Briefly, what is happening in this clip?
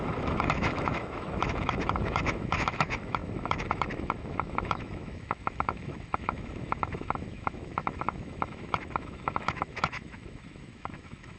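Mongoose XC Salvo Comp full-suspension mountain bike riding fast over a bumpy dirt trail: a constant rapid clatter of sharp rattles and knocks from the bike, over tyre and wind noise.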